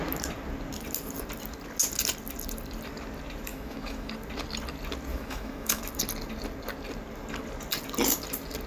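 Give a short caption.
A person eating spicy instant noodles close to the microphone: chewing and slurping noodles, with scattered sharp clicks of chopsticks against a plate.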